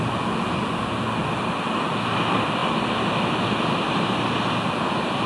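A steady, even rush of surf and wind at a sea-stack nest, with no calls or other distinct sounds.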